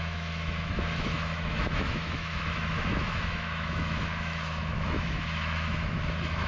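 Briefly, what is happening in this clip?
Farm tractor pulling a dike-making implement across a field, its engine a steady, even drone under a broad hiss.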